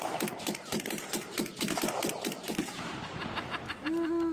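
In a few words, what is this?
gunfire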